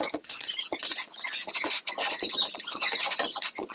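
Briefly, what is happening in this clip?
Stiff woven aso-oke fabric rustling and scratching as hands smooth, fold and pinch it flat against a table, in many short irregular strokes.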